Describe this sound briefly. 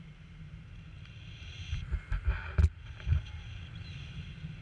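Wind rushing over the microphone of an action camera on a pole during a tandem paraglider flight: a steady low hum with an airy rush above it, broken by several sudden buffeting thumps.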